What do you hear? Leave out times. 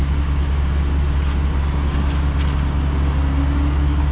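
A big truck's diesel engine running steadily, heard from inside the cab, with several sharp knocks and rattles over it.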